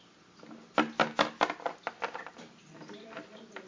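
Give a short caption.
Plastic Littlest Pet Shop figurine tapped along a hard surface to make it walk, giving quick runs of light clicking taps.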